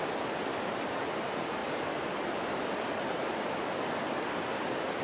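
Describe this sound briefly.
Steady, even rushing noise that does not change.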